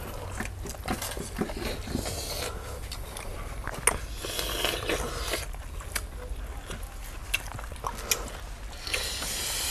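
Roast pork leg being cut with a knife and torn apart by hand on banana leaves: irregular small clicks and rustling, with a few denser spells of noise.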